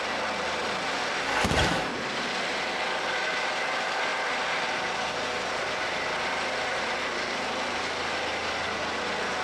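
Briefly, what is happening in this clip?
Eurocopter helicopter hovering low overhead: steady rotor and turbine noise.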